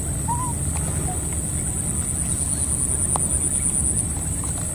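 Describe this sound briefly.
Outdoor ambience: a steady low rumble and a constant high-pitched hum.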